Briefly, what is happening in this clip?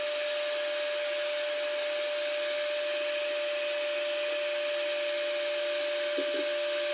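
Black and Decker heat gun running with a steady fan whine while heating a metal spoon lure for powder paint.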